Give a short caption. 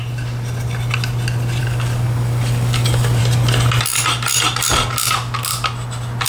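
Hard plastic clicking and clattering as a motorcycle's trimmed plastic rear fender is handled and a screw is fitted into it by hand.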